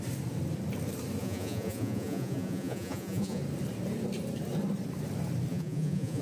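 Steady low rumble of street traffic, with a few light clinks of utensils.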